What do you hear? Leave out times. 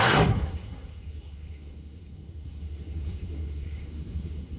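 Cordless drill running as it drives a screw into a corrugated metal roof panel.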